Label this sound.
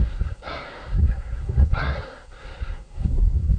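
breathing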